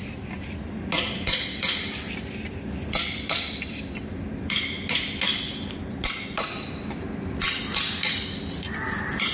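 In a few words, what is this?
metal tapping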